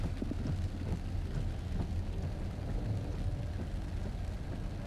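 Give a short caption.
Cabin noise of a Jeep Compass driving on a wet road in heavy rain: a steady low rumble of tyres and running gear, with rain on the car.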